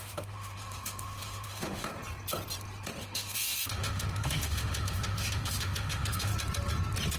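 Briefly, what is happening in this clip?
Workshop machine noise.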